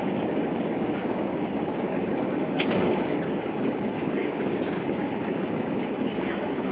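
Steady cabin noise inside an Airbus airliner in flight: the jet engines and rushing air make a low, even rumble. There is one brief click about two and a half seconds in.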